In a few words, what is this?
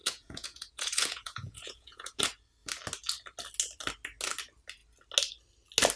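adhesive peeling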